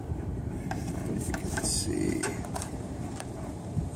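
Steady low rush of air moving through furnace ductwork, with several light clicks and knocks from handling at the humidifier opening.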